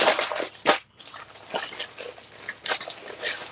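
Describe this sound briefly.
Clear plastic zip-lock bag crinkling and crackling as hands open it and slide the paper sheets out.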